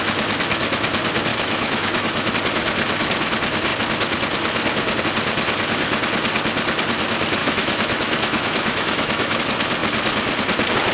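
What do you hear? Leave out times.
Toko 810 small offset printing press running, a rapid, steady mechanical clatter as it feeds and prints sheet after sheet.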